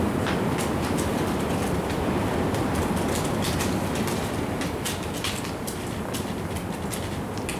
Ackworth, West Yorkshire, UK - Hiding from the wind
Sheltering from the wind in a storage container, you can hear the wind hitting against the side of the container, strips of plastic whipping around in the wind, and sometimes the sound of dry grass.
(Zoom H4n)